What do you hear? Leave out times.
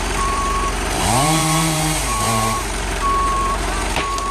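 A truck's engine running steadily.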